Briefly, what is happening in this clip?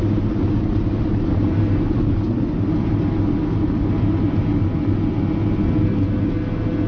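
1995 Mazda Miata's 1.8-litre four-cylinder engine running hard at track speed through an MBS aftermarket exhaust, heard inside the open cabin together with wind and road noise. The engine note holds steady.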